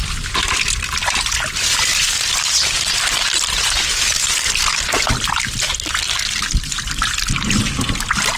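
Hands working through shallow muddy water, sloshing, trickling and squelching, with many small wet slaps and clicks.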